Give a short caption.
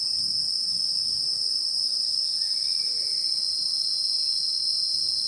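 A steady, high-pitched insect chorus with an unbroken shrill drone and a faint fast pulsing. A few faint short chirps sound over it now and then.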